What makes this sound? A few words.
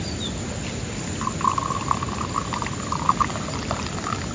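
pouring liquid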